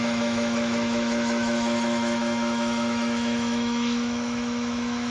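Table-mounted router running steadily at a reduced speed with a large 1-1/2 inch round-over bit, a constant pitched whine, as a small wooden block is fed past the bit for a light second pass.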